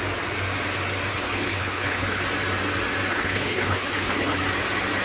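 Two robot vacuums, a Roborock S4 and an iRobot Roomba 655, running on a tile floor: a steady whirring hiss of suction motors and brushes with a low hum underneath.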